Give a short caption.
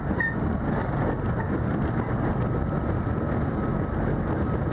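Loud, steady running of a Leopard 2 tank's diesel engine and tracks, heard from inside the vehicle, with a thin whine above the rumble.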